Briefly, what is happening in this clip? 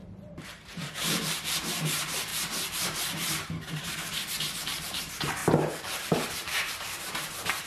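Hand-sanding a cove-cut wooden moulding.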